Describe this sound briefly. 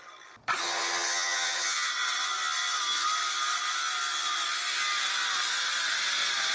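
Ryobi cordless circular saw cutting a 19 mm Tasmanian oak board: the blade runs steady and loud through the wood, with a high, hissing edge.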